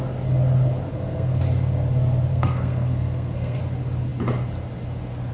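Steady low electrical hum with four short computer-mouse clicks about a second apart.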